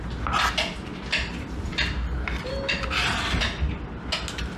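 Kitchen knife knocking and scraping on a plastic cutting board as diced red onion is gathered up: irregular sharp knocks, with a longer scrape about three seconds in.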